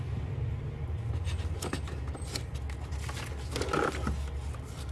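Hands rummaging among plastic solar garden lights in a cardboard box: faint clicks and scrapes of plastic and cardboard over a steady low hum.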